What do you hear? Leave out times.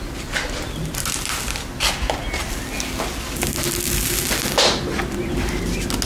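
Baking paper rustling and crinkling as it is handled on a wooden board, with small knocks and taps of a silicone mould and boards being set down.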